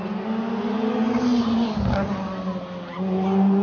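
Rally car engine running hard at high revs as the car passes, with a sharp crack about two seconds in as the revs briefly drop, then pulling loudly again near the end.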